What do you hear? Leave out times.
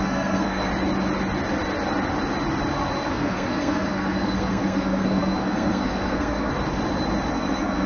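A 2500 mm testliner and fluting paper machine running: a loud, steady din of rollers and drive motors with a constant low hum and a thin high whine.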